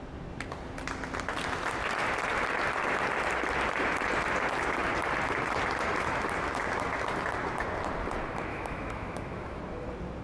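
Small audience applauding. The clapping starts about half a second in, swells quickly, then thins out and dies away near the end.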